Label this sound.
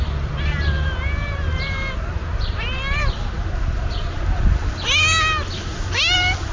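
cat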